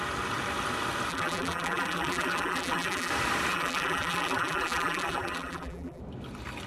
Dans des crevasses entres les rochers, les vagues
tourbillonnent .Traveling.Écoulements.La mer au loin.
Into differents crevasse, Facing the sea.Waves come from below and create swirls. flowing.